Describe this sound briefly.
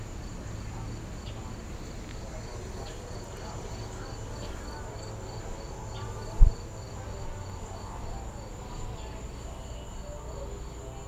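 Insects chirping steadily on a summer evening: one continuous high trill and an evenly pulsed chirp a little lower.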